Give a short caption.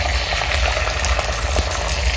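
Beaten egg sizzling and crackling as it hits a hot, oiled iron tawa and fries, starting suddenly as it is poured, with a few sharp clicks.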